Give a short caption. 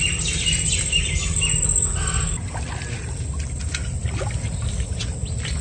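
Waterside outdoor ambience.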